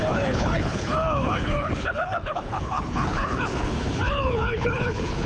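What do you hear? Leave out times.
Wind rushing hard over the microphone of a rider on a fast-spinning Matterhorn fairground ride. Voices shout and whoop over it again and again, in short rising-and-falling cries.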